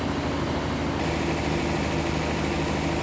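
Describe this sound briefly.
Large band sawmill running with a steady machine hum.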